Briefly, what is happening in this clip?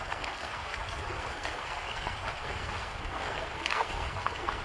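Shallow floodwater running across a dirt road and through a bamboo fence trap.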